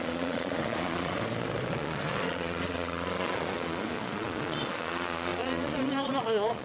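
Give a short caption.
Street traffic.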